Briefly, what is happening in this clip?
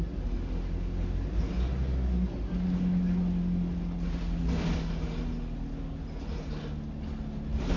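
Cabin sound of an Alexander Dennis Enviro200 single-deck bus under way: the diesel engine and Allison automatic gearbox drone, with a whining tone that shifts in pitch.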